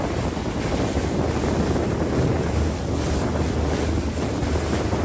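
Wind buffeting the microphone: a steady, low rumbling noise without breaks.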